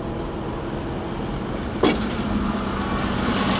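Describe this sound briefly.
Vehicle engine and road noise heard from inside the cab while driving slowly over a rough dirt road.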